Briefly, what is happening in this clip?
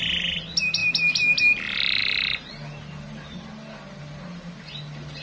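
Domestic canary singing: a quick run of rising chirps.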